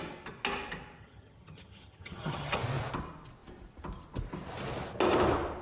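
A tire on an aluminium wheel being handled and turned over on a carpeted bench: a few knocks at first, a rubbing scrape, then a heavy thud about five seconds in as it is laid down flat.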